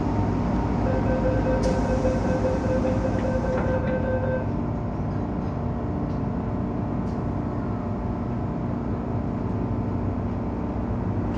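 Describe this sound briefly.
MTR M-Train subway car at a station.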